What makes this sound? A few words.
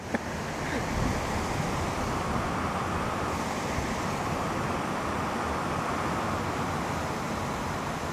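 stream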